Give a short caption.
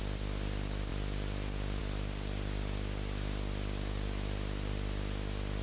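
Steady electrical hum and hiss from a camcorder recording with its microphone unplugged, carrying no sound from the scene. The hum is a low buzz made of many evenly spaced tones, with an even hiss over it.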